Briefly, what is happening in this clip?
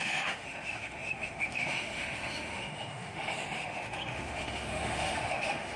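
Shantui SD22 crawler bulldozer's diesel engine running steadily under load as the machine pushes rock and dirt with its blade.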